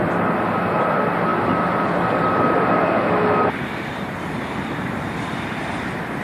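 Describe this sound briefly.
Jet airliner climbing after takeoff, its engines a steady loud rush with a faint high whine.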